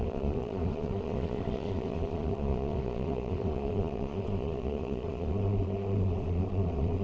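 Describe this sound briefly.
A blower door fan runs steadily, depressurizing the house.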